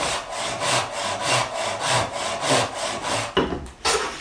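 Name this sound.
hand saw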